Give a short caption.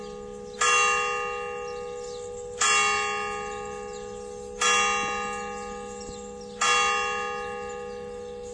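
The A-flat hour bell of a five-bell church tower, electrically struck, tolling the hour of noon.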